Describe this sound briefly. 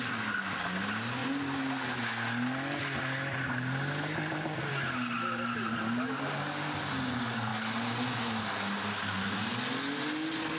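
Opel Omega sedan drifting.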